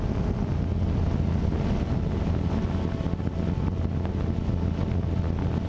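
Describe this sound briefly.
A steady low motor hum under wind rushing on the microphone.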